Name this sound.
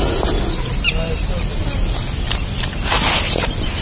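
bird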